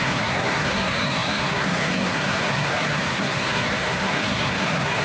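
Steady background noise, an even hiss with a low hum underneath, holding level with no distinct calls or knocks.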